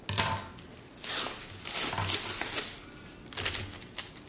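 Scissors cutting through the plastic wrap around a rolled diamond-painting canvas, and the plastic crinkling and rustling in several short, uneven bursts as it is pulled open.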